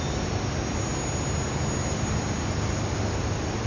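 A cicada buzzing in one steady, high-pitched drone over a constant background hiss.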